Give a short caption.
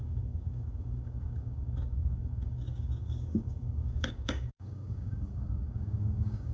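A small metal wick-setting tool clicking against a ceramic candle vessel as stick-on wick tabs are pressed down.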